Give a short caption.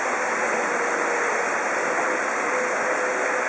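A steady rushing noise that holds an even level throughout.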